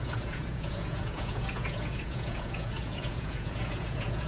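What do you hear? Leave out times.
Kitchen tap running steadily into the sink while hands are washed under it.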